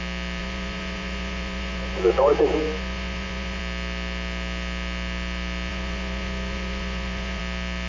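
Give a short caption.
Steady electrical hum and buzz on a live TV broadcast's open audio line.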